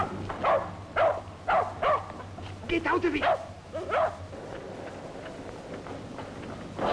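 A dog barking: about ten short barks over roughly four seconds, some in quick clusters.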